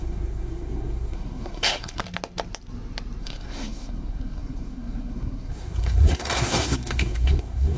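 Hard yellow plastic toy cracking and crunching as a car tyre crushes it, a loud burst lasting about two seconds near the end. About one and a half seconds in, a short high squeak with a few clicks.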